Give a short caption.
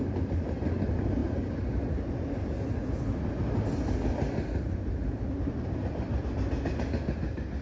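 Long double-stack container freight train rolling past at speed, a steady rumble with the clickety-clack of wheels over the rail and some wheel squeal.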